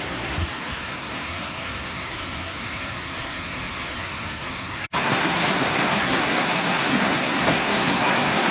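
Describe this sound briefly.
Waterfall rushing.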